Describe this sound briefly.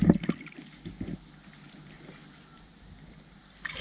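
Lake water sloshing and splashing at the surface as a sand scoop is worked through shallow water.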